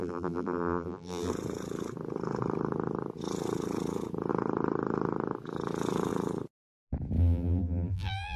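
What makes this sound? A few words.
cat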